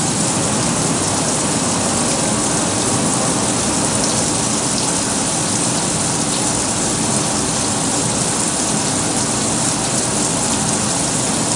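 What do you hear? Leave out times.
Kenmore 800 Series top-load washer with water running steadily into the tub, an even rushing noise that does not change.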